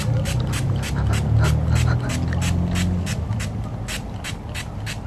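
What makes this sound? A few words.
spray bottle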